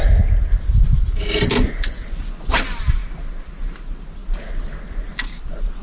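Low wind rumble on the microphone, with a brief mechanical whirr about half a second in and a few sharp knocks scattered through.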